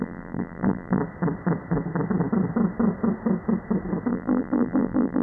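Flock of cranes calling in flight, played back slowed down so the calls come out deep: a fast, even run of low pulsing calls, about four a second.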